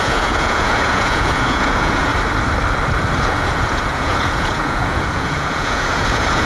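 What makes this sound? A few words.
river rapids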